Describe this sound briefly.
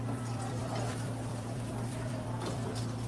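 Skewered eel fillets grilling over charcoal, a faint sizzle and a few light crackles over a steady low hum.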